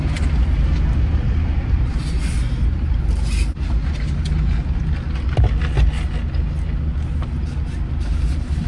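Steady low rumble of a car idling, heard inside the cabin, with a single sharp click about five and a half seconds in.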